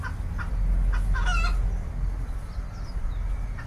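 Market ambience: chickens clucking over a steady low background rumble, with one louder cluck about one and a half seconds in.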